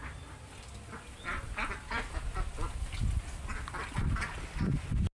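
A flock of ducks quacking in many short, overlapping calls, with a few loud low thumps near the end; the sound cuts off abruptly.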